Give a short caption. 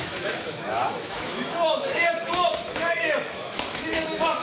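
Men shouting encouragement in Dutch in a large hall, with several sharp smacks of boxing gloves landing.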